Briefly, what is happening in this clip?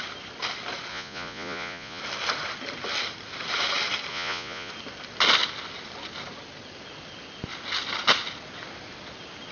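Bungee cord being pulled and wrapped around a wooden log pole: irregular scraping and rubbing of the cord against the wood, with several sharp clicks along the way.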